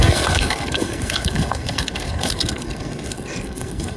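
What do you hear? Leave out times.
Scattered clicks and knocks.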